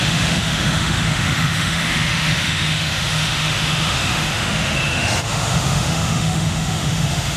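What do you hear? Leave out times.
Jet airliner's engines running loud and steady at takeoff power, a continuous roar with a high hiss, while truck and motorcycle engines idle and pass on the road close by.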